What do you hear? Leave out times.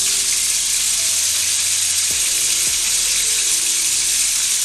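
Kitchen faucet running steadily into a sink as a zucchini is rinsed under the stream.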